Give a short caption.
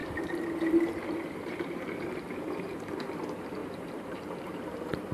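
Water being poured into a plastic bottle.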